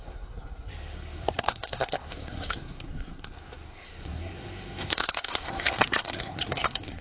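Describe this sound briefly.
A car tyre rolling over and crushing plastic and rubber toys. It opens with a hiss and squeal of air squeezed out of a rubber toy.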